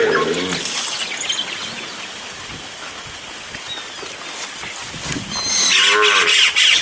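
Zebu cattle mooing: a call at the start, a louder, longer one about five and a half seconds in, and another beginning near the end.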